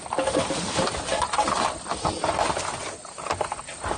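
Irregular clicking, clattering and rustling of small hard objects being handled and moved about.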